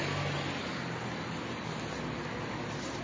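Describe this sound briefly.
Steady road-traffic noise: a vehicle engine's low hum with the wash of passing cars.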